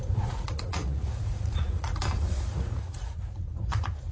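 Small scattered clicks and taps from a screwdriver working the tiny screws that hold the cooling fan of a Dell Latitude 7400 laptop, over a low steady hum.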